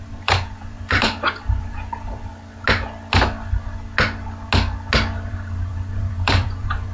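About ten sharp, irregularly spaced clicks from a computer mouse and keyboard as blocks are copied and pasted in simulation software.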